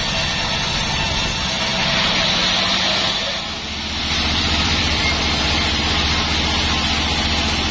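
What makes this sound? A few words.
sawmill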